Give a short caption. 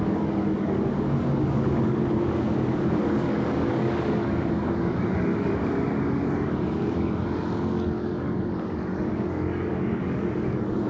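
Engines of a field of hobby stock race cars running together as they race around a dirt oval, a loud, steady engine drone.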